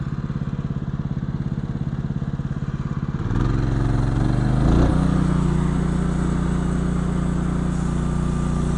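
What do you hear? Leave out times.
Gas engine of a Norwood LM29 portable band sawmill running at a low speed.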